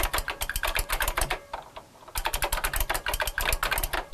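Fast typing on a Tandy Color Computer 2 keyboard: the original keycaps over a Keyfix2 board of mechanical key switches, the switches heard clicking under the keys. Quick runs of keystrokes with a short pause a little before halfway.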